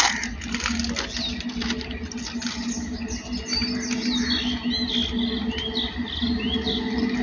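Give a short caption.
Birds chirping and calling.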